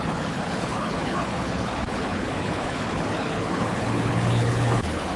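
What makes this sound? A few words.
ambient noise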